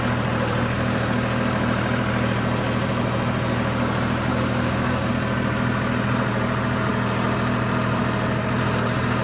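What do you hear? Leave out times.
Tractor diesel engine running at a steady pace while the tractor travels with its seed drill in tow.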